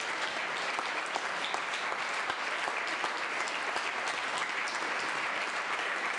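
An audience applauding steadily, many hands clapping at once in a large hall.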